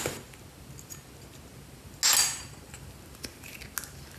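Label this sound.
plastic container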